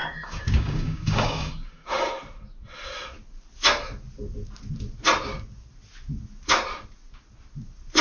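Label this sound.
breathing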